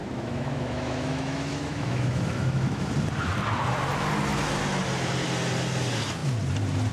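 Small van's engine running hard under acceleration as it is driven fast around a wet track, with tyres skidding on the wet tarmac from about halfway through. The engine revs drop near the end.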